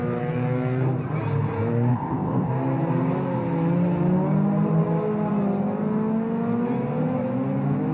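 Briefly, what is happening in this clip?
Several 1600cc autocross cars racing on a dirt track, several engines revving up and down at once, their notes constantly rising and falling and overlapping as the cars go through the bend and past.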